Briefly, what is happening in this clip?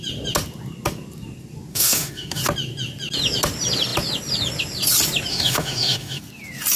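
Machete chopping into bamboo on a wooden block, splitting and trimming it into slats.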